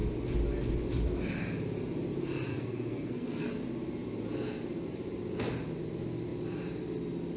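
Treadmill running, with a runner's footfalls thudding on the belt until about half a second in, when he steps off onto the side rails. Then there are heavy panting breaths about once a second over the treadmill's steady hum, the sound of exhaustion at the end of a maximal running test, and a single sharp click later on.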